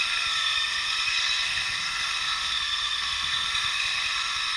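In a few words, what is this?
chainsaw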